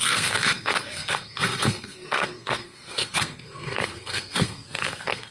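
A wooden stick digging and scraping into earth and leaf litter: irregular crunches and sharp clicks, about two or three a second.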